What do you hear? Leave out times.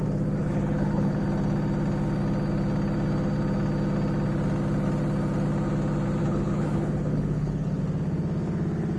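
Bosch front-load washing machine spinning on its 1000 rpm setting: a steady motor-and-drum hum with a fast, even pulse.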